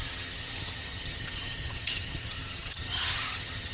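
A few faint computer keyboard and mouse clicks as a line of code is copied and pasted, most of them between about two and three seconds in, over a steady low electrical hum.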